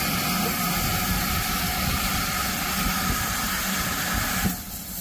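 Steam hissing loudly from a standing GWR Manor-class steam locomotive, No. 7828, starting abruptly and cutting off sharply near the end.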